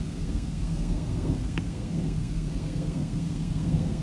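Steady low background rumble of room noise, with one faint click a little before the middle.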